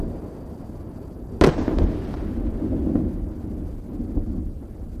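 Explosion of SpaceX Starship Ship 36 on its test stand, heard from a distance: the low rumble of the burning fireball, broken by a sharp bang about one and a half seconds in and a smaller thump just after.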